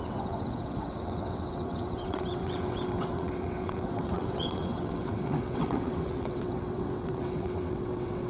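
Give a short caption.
Crickets chirring in a steady, high-pitched chorus.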